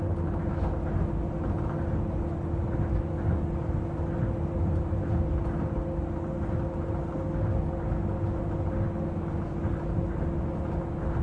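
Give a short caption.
Tokyo Monorail Series 1000 (Hitachi-built, resistor-controlled) running at a steady pace, heard from inside the car: a heavy low rumble of the rubber tyres on the guideway beam, with two steady humming tones held throughout.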